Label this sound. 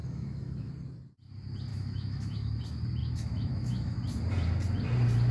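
birds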